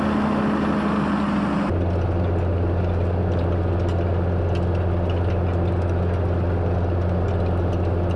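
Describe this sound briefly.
John Deere 6930 tractor's six-cylinder diesel engine running steadily under load while pulling a 4 m Unia Mars cultivator through the soil.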